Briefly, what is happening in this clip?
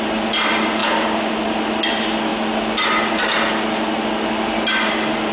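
Metal parts clinking and knocking as they are set by hand into the fixtures on a robotic welding cell's load table: about a dozen sharp metallic knocks at uneven intervals, some ringing briefly, over a steady machine hum.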